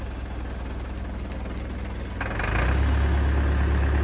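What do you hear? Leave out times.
Massey Ferguson MF 30/34 industrial tractor engine running.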